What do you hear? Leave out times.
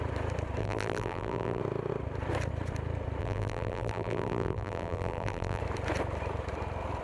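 Hero Honda CBZ Xtreme motorcycle's single-cylinder engine running while ridden over a rough dirt trail, with frequent knocks and crunches from the stony ground.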